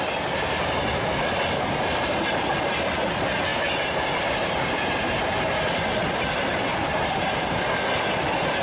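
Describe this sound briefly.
Freight train of covered hopper wagons rolling past close by: steady rumble and clickety-clack of wheels over rail joints, with a thin high squeal from the wheels.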